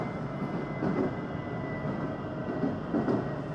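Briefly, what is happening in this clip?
Ride noise inside a moving commuter train: wheels running on the rails with irregular clicks from the track.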